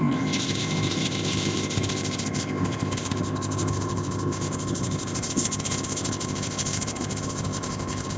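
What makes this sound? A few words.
hand sanding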